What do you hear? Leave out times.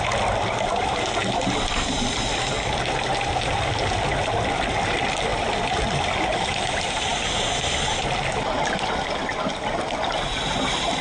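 Underwater sound picked up through a dive camera's housing: a steady, muffled rush of water.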